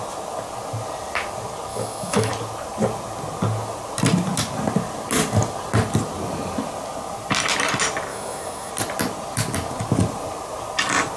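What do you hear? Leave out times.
K'nex plastic rods and connectors clicking and snapping as they are fitted together by hand and set down on a wooden tabletop. The sharp clicks are scattered and irregular.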